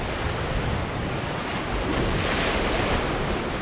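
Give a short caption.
Sea waves washing ashore, with wind rushing on the microphone.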